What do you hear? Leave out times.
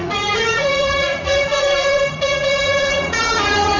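Multi-tone telolet bus horn playing a tune of held notes that step up and down, over a low engine rumble.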